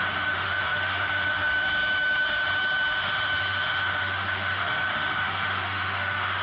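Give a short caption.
Vintage tractor engine running steadily while the tractor is driven along, with a steady high whine over the engine note.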